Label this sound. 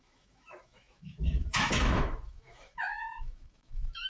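kitten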